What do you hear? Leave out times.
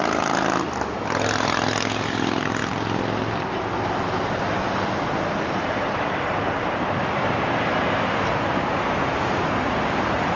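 Twin jet engines of a Boeing 737 airliner just after touchdown.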